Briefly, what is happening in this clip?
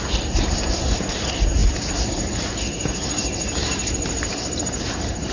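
Insects trilling in a steady high-pitched chorus.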